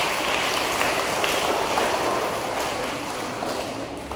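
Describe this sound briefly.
Audience applauding.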